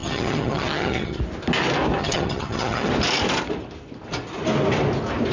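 Steel cattle squeeze chute clanking and rattling, metal bars and gate parts sliding and knocking together in a run of sharp impacts.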